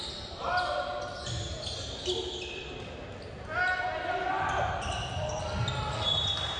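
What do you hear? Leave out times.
A basketball game in a large, echoing gym: voices shouting and calling on the court while a basketball bounces on the hardwood floor.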